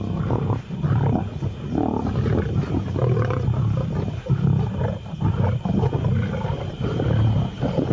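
Lions growling over a freshly killed bull: a continuous low rumble with irregular, louder growls.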